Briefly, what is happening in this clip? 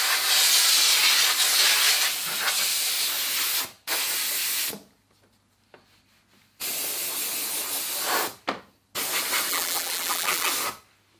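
A detailing brush scrubs softly and rhythmically on the foam-covered plastic engine cover.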